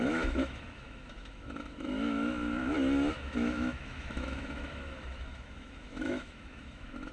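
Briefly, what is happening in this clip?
Beta 250 RR two-stroke dirt bike engine revving up and down in repeated bursts as the throttle is worked on and off, with lower-revving stretches between.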